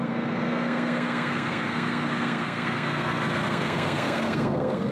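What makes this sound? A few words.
car engine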